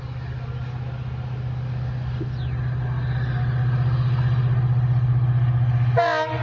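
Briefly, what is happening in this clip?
EMD WDP-4 diesel locomotive's engine running under load as it approaches, growing louder.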